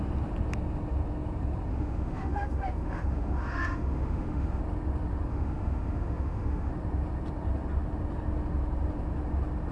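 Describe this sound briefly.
British Rail Class 37 diesel locomotive.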